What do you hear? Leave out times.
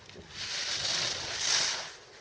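Skis scraping and hissing across the snow as a racer carves turns.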